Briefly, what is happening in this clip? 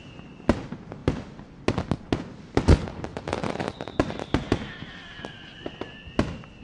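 Fireworks display.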